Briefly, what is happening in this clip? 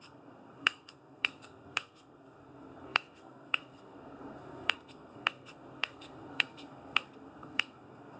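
Kitchen knife slicing a peeled raw banana into rounds on a wooden cutting board.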